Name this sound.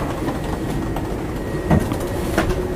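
clicks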